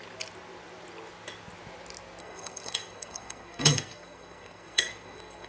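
Metal fork and spoon clinking and scraping against ceramic plates while eating: about five separate sharp clinks over a low background, the loudest about two-thirds of the way in.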